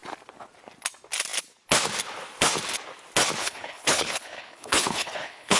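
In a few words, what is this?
shotgun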